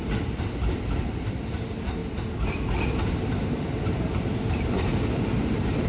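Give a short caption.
Kintetsu electric limited express train moving through the station's points, wheels clicking over rail joints and crossings over a steady low rumble.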